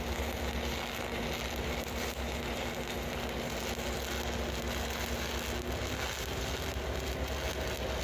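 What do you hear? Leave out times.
Stick (SMAW) welding arc crackling and spitting steadily as an electrode burns along a joint on galvanized structural steel, run on a Miller CST 280 inverter at about 150 amps.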